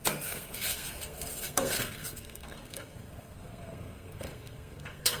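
Metal ladle clinking against the side of a stainless steel pot as it stirs simmering ginger tea: a handful of separate sharp clinks, the loudest near the end.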